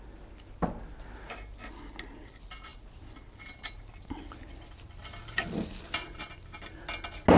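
Small metal clicks and taps of bolts and washers being handled and fitted into an intake manifold's fuel-rail bracket, with a louder knock near the end.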